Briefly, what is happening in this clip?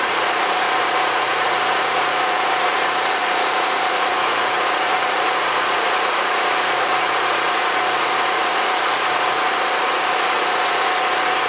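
Portable generator engine running loudly and steadily, with a constant hum.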